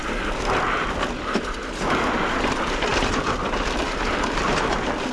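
Mountain bike riding a rocky dirt trail, heard from a camera on the rider. There is a steady rush of wind over the microphone, with the tyres crunching over gravel and many small clicks and rattles from the bike. One sharper knock comes a little before one and a half seconds in.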